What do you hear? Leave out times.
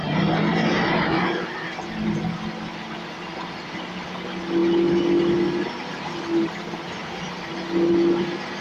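Scania L94UB single-deck bus's diesel engine and drivetrain heard inside the cabin while driving: a steady hum that swells several times as the engine works harder, with a brief hiss a little past the two-thirds mark.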